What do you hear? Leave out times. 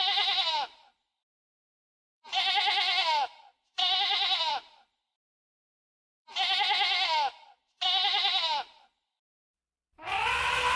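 Domestic ducks and geese calling.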